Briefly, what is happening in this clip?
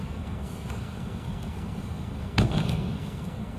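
Aikido breakfalls on tatami mats.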